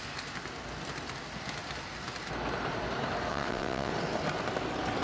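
O-gauge model train running on tubular three-rail tinplate track: a steady metallic rumble with many small clicks from the wheels, growing louder about halfway through.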